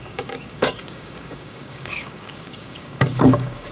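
Handling of a padded fly-rod transport case and rod sections: a few light clicks and rustles, then a short thump about three seconds in as the case is set down on a wooden table.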